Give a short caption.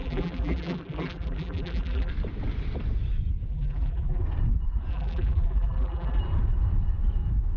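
Freight train of loaded ore hopper cars rolling along the track, its wheels clicking and rattling over the rail joints.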